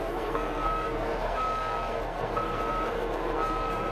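Skid steer's backup alarm beeping about once a second as the machine reverses. Under it, the machine's engine runs steadily with a constant lower tone.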